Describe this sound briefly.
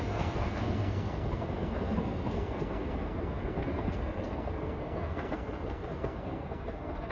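Third-rail slam-door electric train passing close at speed, its wheels clattering over the rail joints.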